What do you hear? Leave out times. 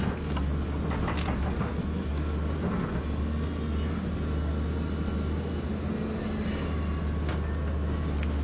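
Volvo EC220DL excavator's diesel engine and hydraulics working steadily under load as its root rake scrapes stumps and soil, with scattered metallic clanks and knocks.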